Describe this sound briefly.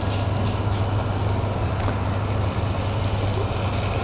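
Halibut fillet sizzling as it is laid into a hot cast-iron grill pan.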